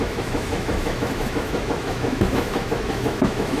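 Soft handling noise of a cardboard trading-card box and its sleeve: two light taps about a second apart in the second half, over a steady low background hum.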